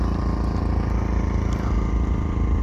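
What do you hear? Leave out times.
A steady low engine hum with a rumble underneath, even throughout.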